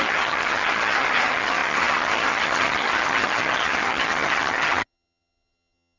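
Audience applauding steadily; the sound cuts off abruptly about four and a half seconds in, leaving dead silence.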